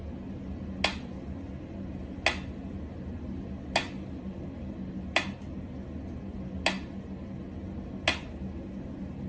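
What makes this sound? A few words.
metronome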